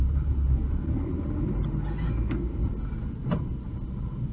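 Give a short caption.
UAZ 2206 van driving over a rough dirt track, heard from the cab: a low engine and road rumble with frequent knocks and rattles from the bumpy ride.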